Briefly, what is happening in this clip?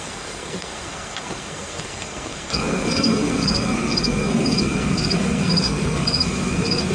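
Field insects calling outdoors.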